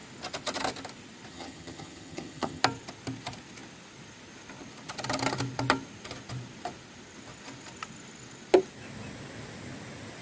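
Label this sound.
knocking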